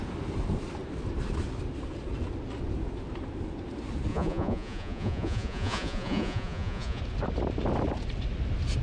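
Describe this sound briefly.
Wind buffeting the microphone with a steady low rumble, broken by a few short knocks and rustles as a rolled sail is handled and lowered into an inflatable dinghy.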